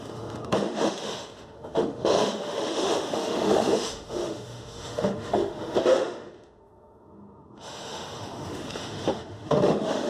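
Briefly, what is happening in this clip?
Expanded clay pebbles poured into a plastic filter barrel: a dense rattling crackle of many small pebbles landing, coming in uneven surges.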